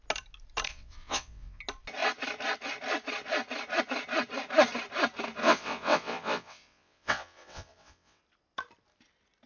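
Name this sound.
bow saw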